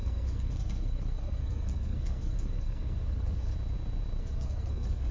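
Typing on a laptop keyboard with very long fingernails: quick, irregular clicks of nails and keys in short runs, over a steady low hum.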